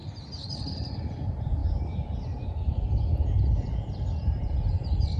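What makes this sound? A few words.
birds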